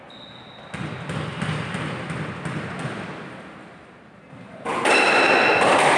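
Squash ball bounced lightly several times on the wooden court floor before the serve, then served about four and a half seconds in: loud racquet and wall hits as the rally starts, with shoes squeaking on the wooden floor.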